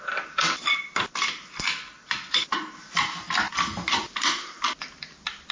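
Light metal clicks and clinks from a small shop press and the steel sockets stacked in it as a bearing is pressed into an idler arm. The clicks come irregularly at first, then turn into a regular ticking of about three a second near the end.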